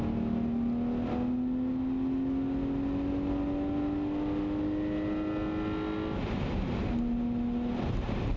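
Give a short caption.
BMW 525i E34's M50B25TU 2.5-litre straight-six heard from inside the cabin under acceleration, its pitch climbing steadily through each gear.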